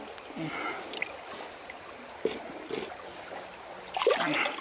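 Shallow river running over stones, with a few soft knocks and splashes as hands work a stone loose from the riverbed; the loudest comes about four seconds in.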